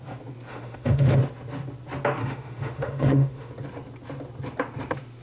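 Hand screwdriver driving long screws into a particleboard dresser panel: a few irregular clicks and creaks as the screw turns and the panel shifts, over a steady low hum.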